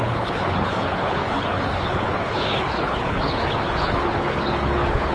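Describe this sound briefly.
Steady outdoor background noise with a low, engine-like hum underneath and a few short, high bird-like chirps scattered through it.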